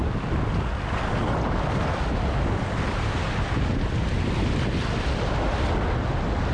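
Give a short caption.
Rough sea surf washing in a steady rush, with wind buffeting the microphone.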